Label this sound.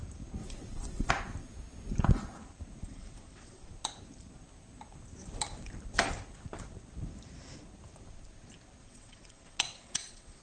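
knife chopping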